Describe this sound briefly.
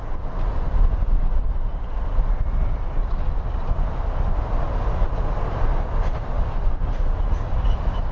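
Class 33 diesel locomotive 33109 approaching with its train.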